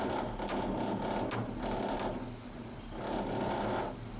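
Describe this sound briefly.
Mechanical rattling and whirring inside a Poma 8-seat gondola cabin travelling along the cable.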